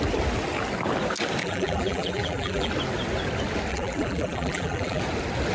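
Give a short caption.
Fast, choppy creek water rushing steadily.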